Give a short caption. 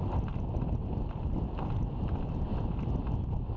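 Wind rumbling steadily on the microphone of a rider's camera, over the hoofbeats of a horse moving along a sand-and-gravel bridle path.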